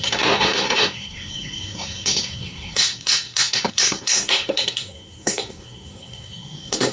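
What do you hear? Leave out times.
Metal engine parts clicking and clacking as the transmission gears and shafts in the opened crankcase of a Honda Supra Fit engine are handled.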